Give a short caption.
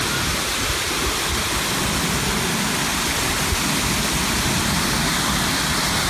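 Steady rushing of an artificial waterfall spilling over a rock cascade into a pool.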